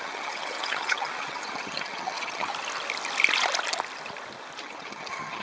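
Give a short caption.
Water rushing and splashing along the hull of a 900 mm radio-controlled sailboat as it sails, with wind on the microphone.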